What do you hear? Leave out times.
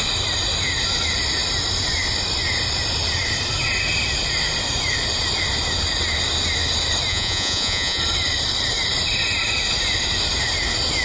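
A steady chorus of insects chirring in fast, even pulses, over a low rumble.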